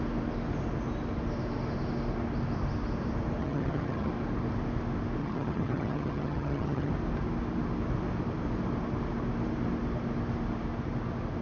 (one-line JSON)
{"title": "Frederiksplein 26, Amsterdam, The Netherlands", "date": "2010-07-20 13:18:00", "description": "world listening day, WLD, sorry this is late, tram, track repair, Weteringschans, Stadhouderskade, big hum", "latitude": "52.36", "longitude": "4.90", "altitude": "-1", "timezone": "Europe/Amsterdam"}